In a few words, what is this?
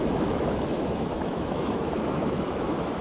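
river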